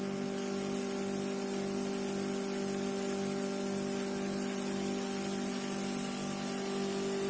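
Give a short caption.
Electric pulverizer mill, a stainless-steel grinding machine for spices and flour, running steadily.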